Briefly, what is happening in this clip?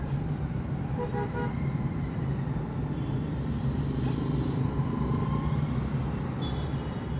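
Steady engine and road hum heard inside a Tata car's cabin in slow city traffic.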